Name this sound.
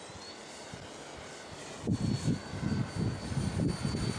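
RC aircraft motor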